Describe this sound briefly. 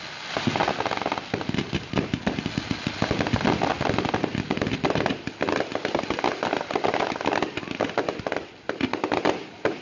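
Aerial fireworks shells bursting with repeated sharp bangs.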